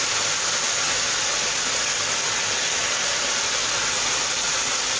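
Hake hearts sizzling in a frying pan: a steady, even hiss.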